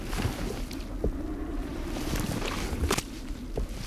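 Soft scuffing and shuffling of a Weddell seal shifting its heavy body on packed snow, with a few short sharp clicks, the strongest about three seconds in.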